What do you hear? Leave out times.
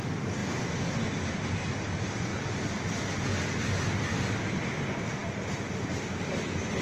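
Red passenger coaches of an Indian Railways train running past a station platform: a steady, loud rumble of wheels on the rails.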